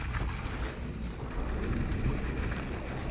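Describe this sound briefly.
Wind buffeting the microphone of a GoPro action camera on a moving mountain bike, a loud steady rumble, with tyres crunching over a dry dirt trail and the bike's frame and chain knocking and rattling over bumps throughout.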